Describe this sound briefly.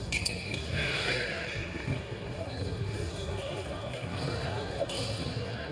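Basketball bouncing on a hardwood gym floor with scattered sharp thuds, mixed with players calling out, all echoing in a large gym.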